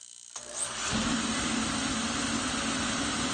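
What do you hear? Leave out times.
Dayton torpedo heater starting up.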